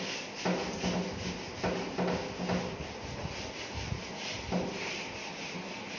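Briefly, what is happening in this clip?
Handheld whiteboard duster wiping across a whiteboard.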